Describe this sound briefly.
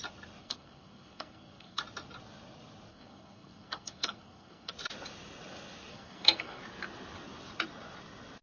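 Small metal clicks and taps of brass pipe fittings and a spanner being worked on a model locomotive's oil manifold.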